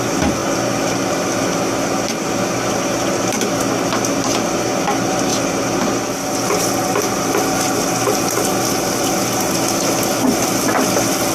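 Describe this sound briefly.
Steak and vegetables sizzling in a frying pan, with the clicks and scrapes of a spatula against the pan.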